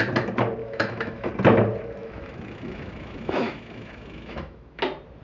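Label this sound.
bicycle gear shifter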